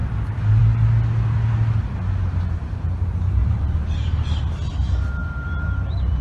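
Heavy diesel machinery running with a steady low rumble. From about four and a half seconds in, a reversing alarm beeps at one pitch roughly once a second, and birds chirp above it.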